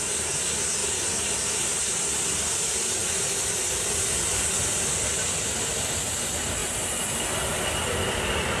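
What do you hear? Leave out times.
Two coupled EN57 electric multiple units rolling slowly along the platform, wheels running on the rails.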